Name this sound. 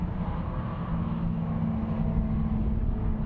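race car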